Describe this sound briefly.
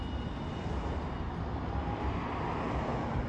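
Street sound at a tram stop.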